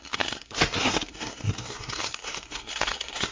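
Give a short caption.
Foil trading-card pack wrappers being torn open and crinkled by hand, a dense crackling full of sharp clicks.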